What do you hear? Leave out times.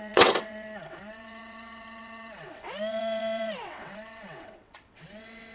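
Small electric gear motors of a Lego Technic robot arm whining in a series of short runs, each starting and stopping with a quick rise and fall in pitch.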